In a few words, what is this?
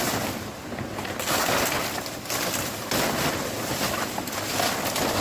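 palm leaves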